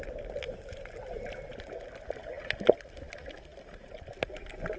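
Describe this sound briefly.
Underwater sound picked up by a camera below the surface: water gurgling and sloshing, with many scattered sharp clicks.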